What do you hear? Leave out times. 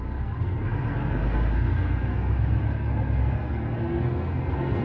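Mercedes-Benz Citaro O530 city bus engine idling steadily at a stop.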